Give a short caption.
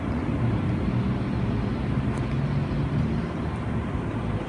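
Steady low rumble of vehicle engines from road traffic.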